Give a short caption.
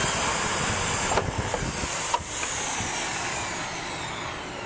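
Electric drill running under load as it bores into a scooter's plastic front fender.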